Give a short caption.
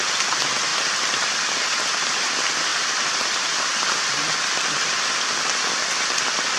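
A steady, even hiss like rain, unchanging and with no distinct events standing out.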